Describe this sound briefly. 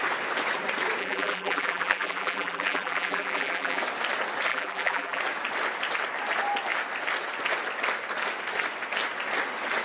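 Large theatre audience applauding a ballet curtain call.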